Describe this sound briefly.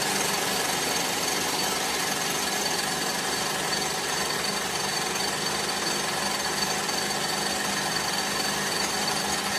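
Metal lathe running steadily while machining a cast-iron truck brake cylinder clamped on its carriage: a continuous mechanical machining noise carrying several steady tones.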